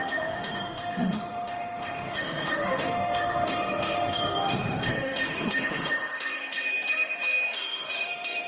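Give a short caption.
Steam locomotive running with regular exhaust chuffs.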